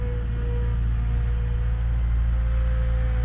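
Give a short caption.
A ride-on lawn tractor's engine running steadily while mowing, loud and low. Over it.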